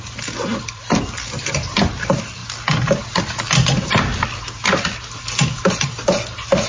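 Ratchet on an extension and 5/8-inch spark plug socket being worked to loosen a spark plug on a Toyota 5.7 V8: a string of sharp metallic clicks and clanks, about two a second, as the handle swings back and forth.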